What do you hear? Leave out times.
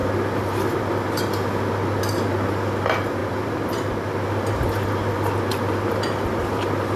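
Rice being eaten by hand from a plate, with a few plate clinks.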